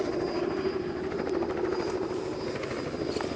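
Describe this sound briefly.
Steady engine drone, with a low hum and no sudden changes.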